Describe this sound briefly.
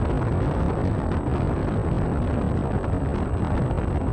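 Steady rush of airflow and propeller noise picked up by a camera riding on an E-flite UMX Air Tractor RC model plane in flight, with a thin, steady high whine over it.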